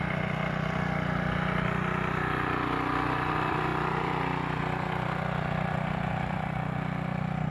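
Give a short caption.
Small gas engine of an old 1970s Plow Hoss walk-behind tiller running steadily at working speed as it pulls a plow through the soil to form a row.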